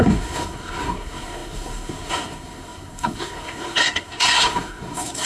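Hand-milking a cow into a steel bucket: short hissing squirts of milk hitting the pail at an irregular pace, about one a second, the loudest about four seconds in.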